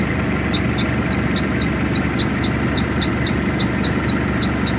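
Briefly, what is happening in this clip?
Alexander Dennis Enviro400 bus engine idling.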